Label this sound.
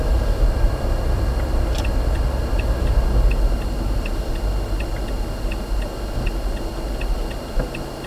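turn signal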